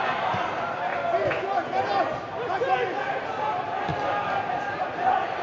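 Players shouting to each other across a football pitch in an empty stadium, several scattered voices overlapping, with a couple of dull thuds of the ball being kicked.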